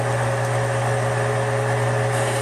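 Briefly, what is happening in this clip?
Metal lathe running steadily with a 4-jaw chuck spinning: an even low hum from the motor and drive, with a fainter steady whine above it.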